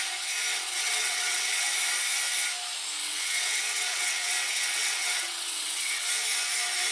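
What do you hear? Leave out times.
Angle grinder grinding on a metal frame, running continuously with a high whine that dips briefly now and then as the disc bites.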